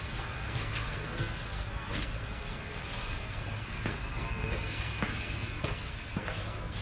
mettmann, orthsgasse, schritte
schritte auf stufen in enger altertümlicher gasse
- soundmap nrw
project: social ambiences/ listen to the people - in & outdoor nearfield recordings